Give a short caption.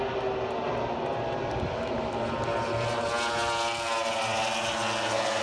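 A pack of Grand Prix racing motorcycles passing one after another, their engines overlapping in a continuous loud scream whose pitches slide up and down as each bike goes by.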